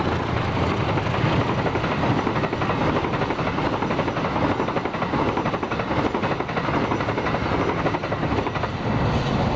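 KAI passenger train's stainless-steel coaches passing close at speed: a steady, loud rush of wheels on rail with rapid clatter over the track.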